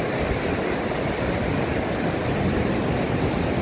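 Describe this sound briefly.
Rough sea surf breaking and washing up the beach, with wind buffeting the microphone.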